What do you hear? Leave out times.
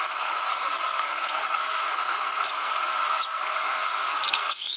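Bateerun tabletop blender running steadily, with pieces of laptop circuit board rattling in the jar as they are ground to powder.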